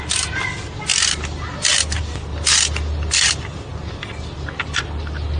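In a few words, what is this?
ratchet wrench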